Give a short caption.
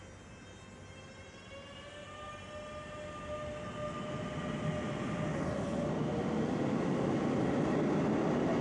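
Madrid Metro electric train pulling out of an underground station: a steady electric whine turns into motor tones rising in pitch as it speeds up, and the wheel rumble grows louder.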